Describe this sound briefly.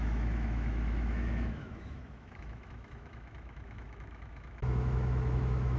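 Heavy diesel engines of earthmoving machines running steadily.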